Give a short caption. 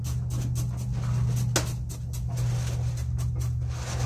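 Bamboo chopstick poking and scraping bonsai soil down around roots in a pot.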